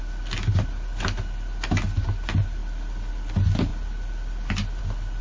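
A cat's paws and claws tapping and knocking on the floor as it pounces on and bats at a laser-pointer dot: a string of irregular light taps, loudest about half a second in and again around three and a half seconds in.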